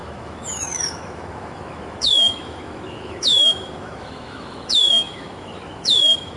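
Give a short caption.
Juvenile bald eagle giving repeated food-begging calls.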